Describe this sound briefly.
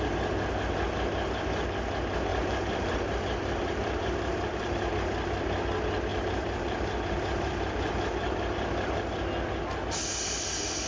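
Diesel multiple unit train moving slowly alongside the platform, its diesel engines running with a steady low rumble.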